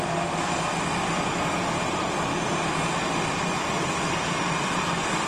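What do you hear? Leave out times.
Four jet engines of an Airbus A340 at takeoff thrust as it lifts off, a dense rush with a high whine sliding down in pitch.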